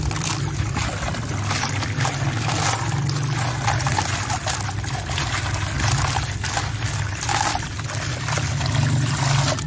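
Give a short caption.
Hands crumbling a sand-cement chunk into water in a plastic tub: continuous gritty crunching with many small cracks, mixed with wet sloshing and trickling as the soaked grit is mashed into a wet paste.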